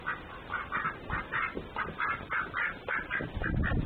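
Duck calling in a rapid string of short quacks, about three a second, growing louder as it comes right up close. A few low thumps near the end.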